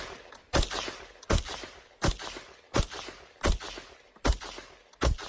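AR-15 pistol with a 10.5-inch 5.56 NATO barrel firing eight shots at a steady pace, about one every three-quarters of a second, each trailing off in a decaying echo. The last shot empties the ten-round magazine.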